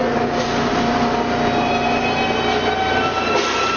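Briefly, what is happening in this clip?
R160A New York City subway train departing a station: it hums steadily while standing with its doors open.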